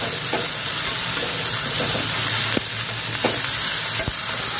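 Potato and eggplant pieces sizzling in oil in a kadai, stirred with a metal spatula that scrapes along the pan and clicks sharply against it a couple of times.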